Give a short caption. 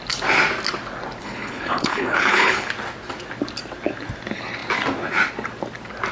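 Whispering and quiet talk, with metal spoons clicking and scraping in a pint tub and soft chewing.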